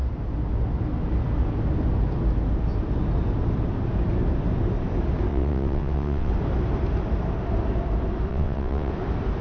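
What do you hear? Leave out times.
City street traffic.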